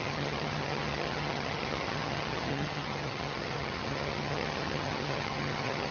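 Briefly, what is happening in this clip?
Heavy rain falling steadily: a dense, even hiss.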